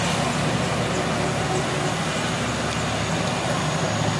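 Distant International Harvester tractor engine running steadily as it drives past, a low even drone.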